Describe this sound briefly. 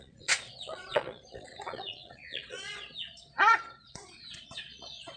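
Domestic chickens clucking in a string of short calls, with a few light knocks.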